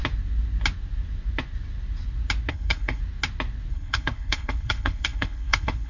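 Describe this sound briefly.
Laptop keys clicking, faintly, as the fault-code list is stepped through.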